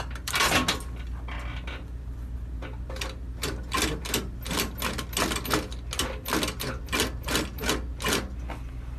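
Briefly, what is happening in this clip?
Industrial sewing machine stitching a leather shoe's toe-cap seam, each stitch a sharp click.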